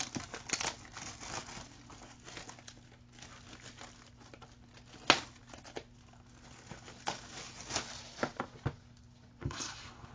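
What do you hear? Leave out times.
Hands handling a cardboard hobby box of foil-wrapped trading card packs: crinkling and rustling with scattered sharp taps and clicks.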